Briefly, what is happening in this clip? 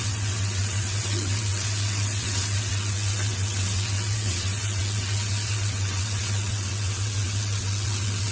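Chopped tomatoes and onions sizzling steadily in oil and butter in a kadhai as they are stirred with a silicone spatula. A steady low hum runs underneath.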